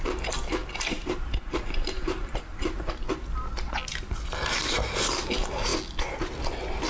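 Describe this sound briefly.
Close-miked biting and chewing of chocolate-biscuit-topped pumpkin cakes: crisp crunching of the biscuit mixed with soft, moist chewing of the cake, going on in repeated bouts with louder stretches.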